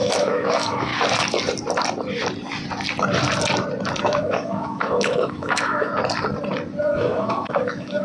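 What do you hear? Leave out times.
Close-miked chewing and biting of a person eating rice and fried food by hand, with many short crunches and mouth clicks throughout over a steady low hum.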